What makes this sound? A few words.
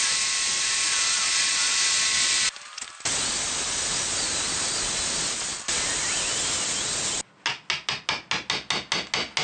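saw and hammer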